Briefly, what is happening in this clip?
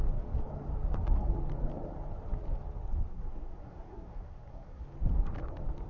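Wind buffeting the microphone in gusts on open moorland, a rumble that swells and drops, with a faint steady low hum underneath.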